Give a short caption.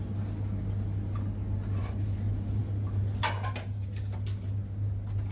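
Kitchen clatter: pizza pans, a wooden cutting board and utensils knocking on a stainless-steel counter in scattered sharp knocks, over a steady low hum.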